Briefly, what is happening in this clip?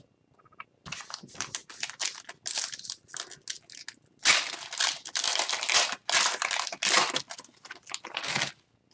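Upper Deck hockey card pack wrapper being opened: a few light taps and clicks first.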